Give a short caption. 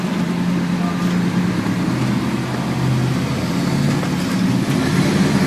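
Pickup truck V8 engine running steadily at low revs, heard from inside a cab.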